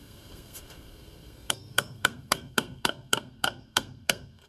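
Steel claw hammer driving nails started at an angle as toenails through a metal framing clip into a 2x4. A quick run of about a dozen sharp strikes, roughly four a second, begins nearly two seconds in, with one more blow near the end and a faint high metallic ring.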